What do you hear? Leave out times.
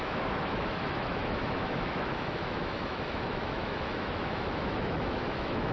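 Steady rushing wind noise on the microphone of an onboard camera riding a large-scale model biplane in flight, with a faint steady whine underneath.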